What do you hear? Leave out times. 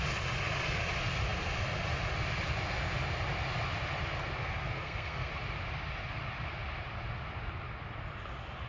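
Boeing 747-8 freighter's four GEnx jet engines rumbling as the jet rolls out on a wet runway.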